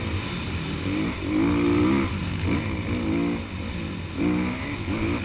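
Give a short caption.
Kawasaki KX450F dirt bike's single-cylinder four-stroke engine, heard from on the bike, revving up and falling back again and again as it is ridden hard through sand.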